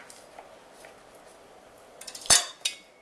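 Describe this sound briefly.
A kitchen knife cutting wedges through a fruit tart, with faint crunches of the crust.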